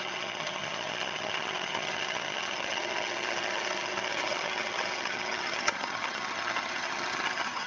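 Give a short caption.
OneTouch automatic jar opener, a battery-powered gadget, running on a plastic jar lid: its small geared motor whirs steadily as its arms grip and twist the lid.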